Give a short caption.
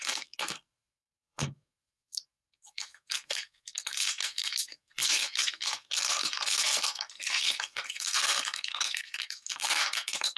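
Foil trading-card pack wrappers being torn open and crinkled by hand, in irregular bursts of crackling with a few short pauses.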